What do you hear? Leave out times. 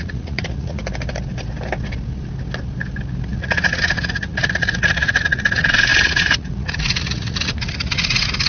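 Metal scraper blade drawn repeatedly along a wooden Lee Enfield stock piece, scraping off cosmoline that steaming has drawn to the surface of the wood. It goes in runs of short, rasping strokes with brief pauses between.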